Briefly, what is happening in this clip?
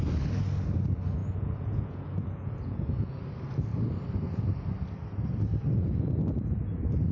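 Road traffic passing through an intersection.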